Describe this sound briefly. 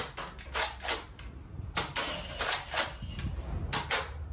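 Nerf Modulus Recon MKII spring-powered foam dart blaster being primed and fired again and again: a long series of sharp plastic clacks and pops, often in close pairs.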